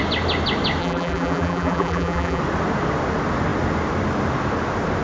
Nightingale voice audible through traffic noise reflects on scene composed of concrete buildings sorrounding sports field. Recorded from 9th floor. Recorder Olympus LS11.